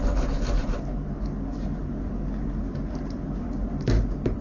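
Pen knife blade stroked quickly back and forth on a hand-held sharpening stone, a rapid rasping that stops about a second in. After that only faint scrapes and ticks, and one sharp knock about four seconds in.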